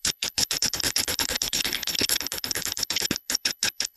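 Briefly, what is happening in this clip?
Bicycle chain clicking against a steel screwdriver shaft held to it, in a rapid, even run of sharp ticks with a few brief breaks.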